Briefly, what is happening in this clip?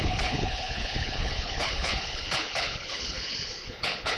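A JR Central 313-series electric train running along the next track: a steady motor whine that creeps up in pitch, with several pairs of sharp clacks as its wheelsets cross rail joints.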